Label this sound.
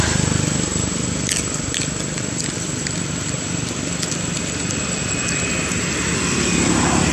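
engine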